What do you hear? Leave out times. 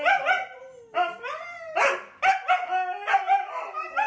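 Two Siberian huskies howling and calling back and forth at each other, long wavering howls broken by short sharp calls.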